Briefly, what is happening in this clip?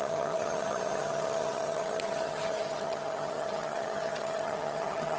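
A steady electrical hum made of several held tones, unchanging throughout, with a few faint ticks in the later part.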